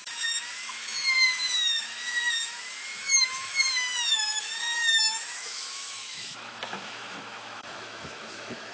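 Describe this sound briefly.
Handheld trim router running at high speed as its bit rounds over the edges of heart-shaped cutouts in a pine tabletop, its whine dipping and rising in pitch as the load changes.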